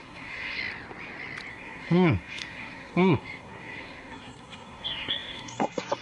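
A man's two short, close hums of enjoyment with his mouth full, each sliding down in pitch, about a second apart. Faint birdsong runs behind them.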